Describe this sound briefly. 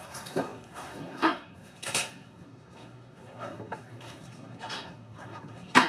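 Wood knocking and scraping on wood as a solid pine cabinet and loose wooden blocks are shifted and set down on a workbench: a run of short wooden knocks.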